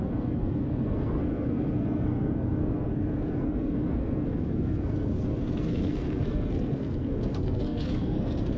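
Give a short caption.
Takeuchi TB2150 excavator's diesel engine running steadily under load, with scattered knocks and clanks.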